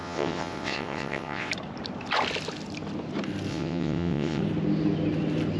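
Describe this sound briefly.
Water sloshing against a kayak hull with a few light knocks.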